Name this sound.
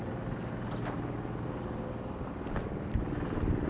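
engine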